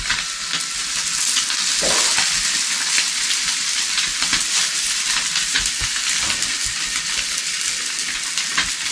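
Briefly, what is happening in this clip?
Rice-flour- and rava-coated bangda (Indian mackerel) frying in shallow oil on a tava over a wood fire. It makes a steady sizzle, dotted with frequent crackles and pops as more oil is poured on.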